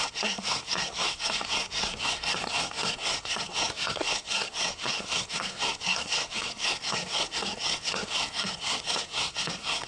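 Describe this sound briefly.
Bow drill.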